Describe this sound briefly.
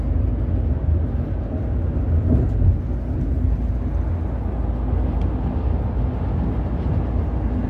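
Steady low rumble of engine and tyre noise heard inside a large vehicle driving in highway traffic.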